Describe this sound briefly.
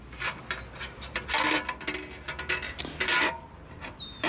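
Thin metal parts of a portable briefcase charcoal grill clattering and scraping as they are handled and the charcoal tray is fitted into place.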